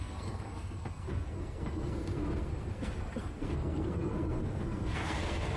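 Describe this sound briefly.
Steady low rumble of a boat at sea, with wind buffeting the microphone.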